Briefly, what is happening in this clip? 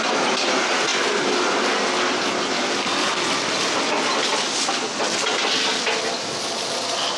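A curved knife cutting into and prying apart a ripe jackfruit on a metal tabletop: scattered sharp clicks and knocks.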